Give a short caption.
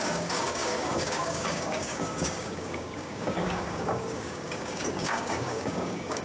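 Slag ladle wagons rolling slowly on rails, their wheels, bogies and couplings clanking and knocking irregularly, with short squeals from the wheels.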